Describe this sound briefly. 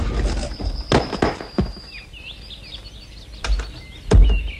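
Birds chirping and singing throughout. A loud rush of noise opens it.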